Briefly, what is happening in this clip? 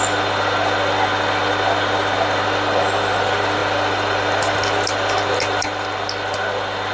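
Metal lathe running while the cutting tool takes a cut along a brass bar.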